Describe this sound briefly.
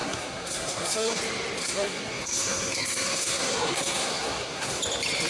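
Fencers' shoes squeaking and stamping on the piste in a large echoing hall.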